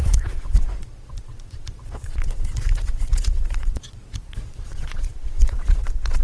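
Small clicks and light scraping of a hex driver turning a screw and fingers handling a micro RC crawler's chassis while its battery tray is removed, with one louder knock near the end.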